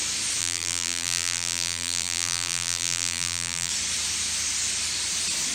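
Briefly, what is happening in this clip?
Dense, continuous chattering din of a roost of roughly two thousand European starlings in barn rafters, with a steady low hum underneath.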